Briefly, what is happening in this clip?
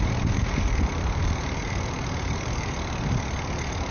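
Steady rushing noise of riding a bicycle, picked up by a front bike-mounted camera's microphone: wind and tyre noise on a concrete path.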